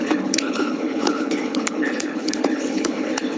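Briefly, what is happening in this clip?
Steel tweezers clicking and scraping against a small metal part from a speaker as crusted deposits are picked off it. There are sharp clicks now and then.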